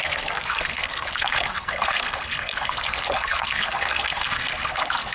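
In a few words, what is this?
water pump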